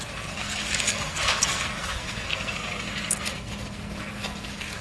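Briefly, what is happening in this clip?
LEGO train running on plastic track: a steady, dense clicking and clatter of small wheels and gears.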